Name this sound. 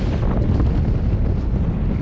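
UTV engine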